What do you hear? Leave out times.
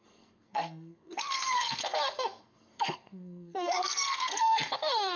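Baby laughing in three bursts of quick, high-pitched laughter, with short pauses between them.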